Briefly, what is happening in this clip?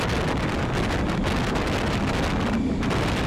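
Loud, steady wind buffeting the microphone at the open window of a moving vehicle, with the vehicle's low running rumble underneath.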